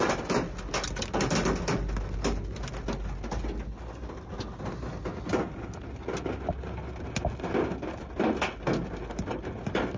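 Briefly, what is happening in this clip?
Hailstorm: hailstones striking hard surfaces in a dense, irregular patter of sharp knocks over a steady hiss of falling precipitation.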